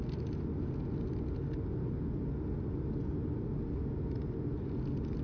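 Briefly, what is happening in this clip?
Steady low roar inside the cabin of an Airbus A220 in flight: its Pratt & Whitney PW1500G geared turbofan engines and the airflow over the fuselage, with a faint steady whine above the roar.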